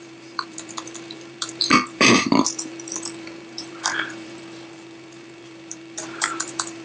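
Scattered, faint clicks of typing on a laptop keyboard over a steady low electrical hum, with one brief louder noise about two seconds in.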